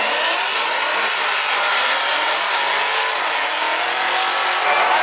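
Two drag cars, one of them a Cadillac CTS-V wagon with its supercharged V8, launching and accelerating hard down the strip. Their engines climb in pitch as they pull away.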